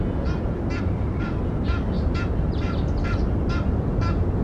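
A bird calling over and over in short, harsh, even calls, about two a second, over a steady low rumble.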